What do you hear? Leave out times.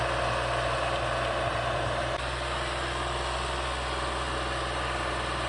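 MT-65 farm tractor's diesel engine running steadily under load as it drives a rear rotary tiller through the soil.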